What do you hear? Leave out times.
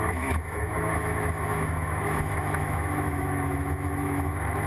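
Sea-Doo GTX jet ski engine running at a steady cruise, its pitch dipping and rising a little now and then, with a few sharp knocks as the hull meets chop.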